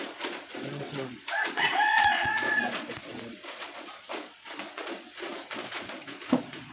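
A loud bird call about one and a half seconds in, lasting about a second and a half, with low cooing around it.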